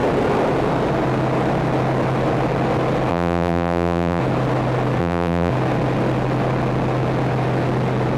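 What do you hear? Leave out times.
Gaz'aile 2 light aircraft in cruise, heard from inside the cockpit: a steady drone of engine, propeller and airflow with a constant low hum.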